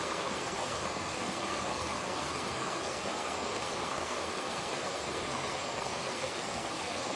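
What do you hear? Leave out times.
A small mountain stream running over rocks, a steady, soft rush of water.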